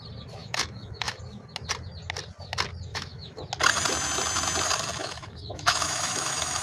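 Light plastic clicks as parts of a toy RC car are handled. About four seconds in, the car's small electric motor and gearbox start whirring with a high whine, in two runs of a second and a half each with a short break between them, as the wheels are driven from the remote.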